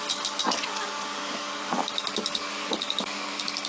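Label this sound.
mallet and chisel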